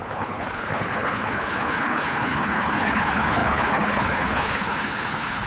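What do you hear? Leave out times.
A vehicle passing by.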